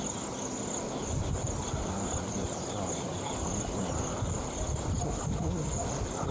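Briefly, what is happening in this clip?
Insects chirring steadily at a high pitch, faint.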